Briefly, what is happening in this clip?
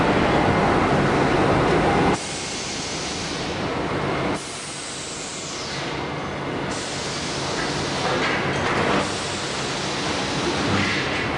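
Motorcycle wheel rim roll forming machine running.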